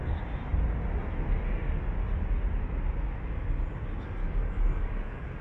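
Steady city street noise of passing traffic, with a strong low rumble underneath.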